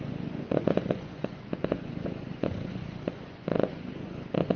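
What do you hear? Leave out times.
Domestic cat purring continuously while being stroked on the head.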